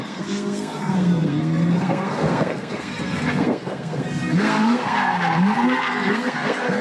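Small hot-rod-style stunt car's engine revving up and down as it spins on tarmac. Tyre squeal comes in about halfway through and keeps going.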